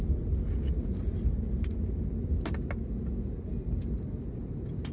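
Steady low rumble of an airliner heard from inside the cabin as it rolls along the runway, with a few sharp clicks or rattles around two to three seconds in and near the end.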